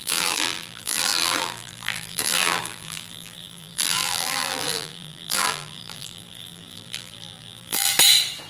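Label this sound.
cooking utensils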